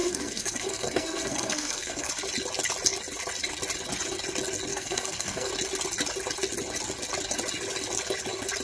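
Wet, squelching water-and-lather sounds as a rottweiler's soapy coat is scrubbed by hand, full of small crackles over a steady watery hiss with a faint hum underneath.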